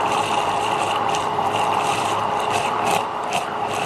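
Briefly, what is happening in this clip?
A plastic bag rustling and frozen banana chunks knocking into a plastic blender jar.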